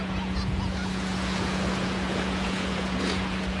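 Surf washing on the shore with wind rumbling on the microphone, over a constant low hum.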